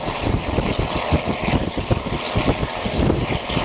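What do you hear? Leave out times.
Wind rushing and buffeting the microphone at the open window of a moving Taiwan Railways old-type passenger coach, steady throughout, over the noise of the train running.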